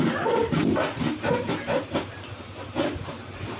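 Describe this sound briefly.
Knife blade sawing through a corrugated cardboard box.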